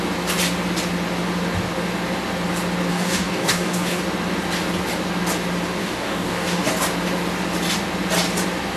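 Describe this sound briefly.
Microwave oven running with a steady low hum, with scattered faint clicks and ticks over it.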